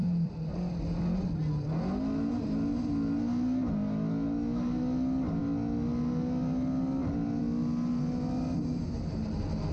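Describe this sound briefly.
Rally car engine heard from inside the cabin, pulling hard on a straight.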